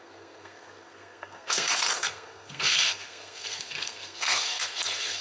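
Handling noises of small objects being picked up and moved: rustling with a few light clinks, in three short bursts starting nearly two seconds in.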